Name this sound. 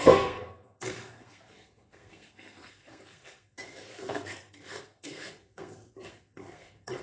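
cooking pan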